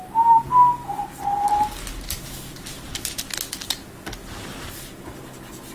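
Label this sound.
whistling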